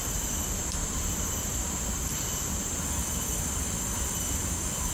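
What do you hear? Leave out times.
A steady, high-pitched insect chorus.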